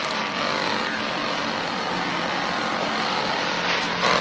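Chainsaw engine running loudly and steadily, revved up and down near the end.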